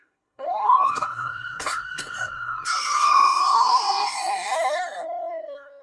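A man imitating a siren and a baby crying at the same time with his voice. One long tone rises quickly, then slowly falls for several seconds, and a wavering, crying wail joins it from about two and a half seconds in.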